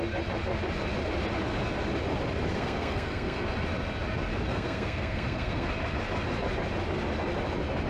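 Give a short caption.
A BNSF train rolling past, with loud, steady noise of wheels on rail.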